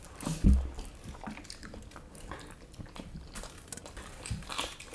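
Close-miked eating sounds: biting and chewing, with one loud low thump under a second in, then faint scattered mouth clicks and smacks.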